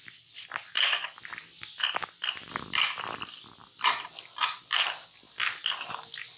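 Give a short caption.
Hands tearing and crumbling roasted corn-flour rotis (makki ki roti) into small pieces in a bowl: irregular crunching and crackling as the bread breaks up.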